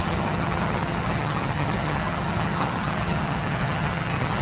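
Steady low rumble of vehicle noise, with a faint steady hum that weakens about three seconds in.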